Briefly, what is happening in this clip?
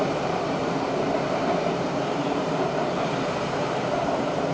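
Electric metro train moving along the platform of an underground station: a steady running noise.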